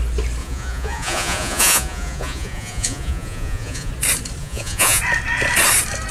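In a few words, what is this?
spray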